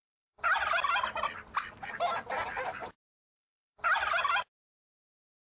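Domestic turkey gobbling twice: a long gobble of about two and a half seconds, then a short one about a second later.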